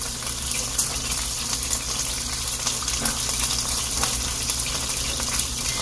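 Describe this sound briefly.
Beef chunks sizzling in olive oil in a cast-iron skillet: a steady crackling hiss. A few sharp clicks come from metal tongs turning the meat in the pan.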